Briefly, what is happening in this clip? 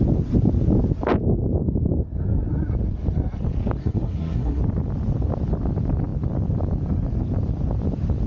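A car engine running, with wind buffeting the microphone and people talking.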